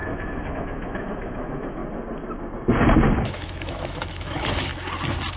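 Traxxas X-Maxx electric RC monster truck whirring from its brushless motor and drivetrain during a jump. About two and a half seconds in comes a loud thump as it lands, followed by more whirring and a few lighter knocks.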